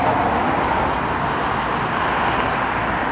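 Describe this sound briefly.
Jet aircraft noise.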